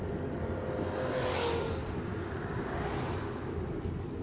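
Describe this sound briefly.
Steady wind rumble on the microphone of a moving bicycle.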